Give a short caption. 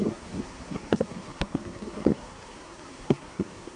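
Handling noise on press microphones: a low rumble with several sharp clicks and knocks, and faint muffled sounds between them.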